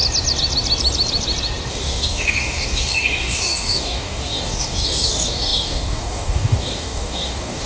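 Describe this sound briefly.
Wild birdsong: fast trills of short high notes, chirps and whistled phrases coming and going, over a low steady rumble.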